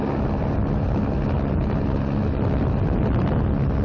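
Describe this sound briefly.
Steady engine drone held at one constant pitch over a dense rushing noise.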